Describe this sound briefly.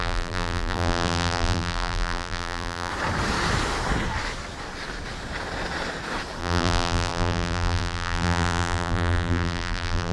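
Wind rushing over the camera microphone while skis hiss and scrape over packed snow on a downhill run.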